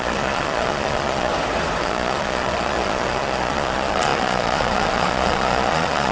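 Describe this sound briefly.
Diesel engines of fire engines running at idle: a steady low rumble.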